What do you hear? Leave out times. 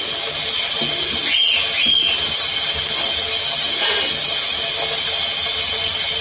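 Sliced onions sizzling steadily in hot oil in an aluminium kadai.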